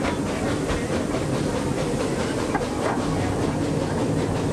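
Open carriages of a miniature park railway rolling along the track: a steady rumble and rattle of small wheels on rails.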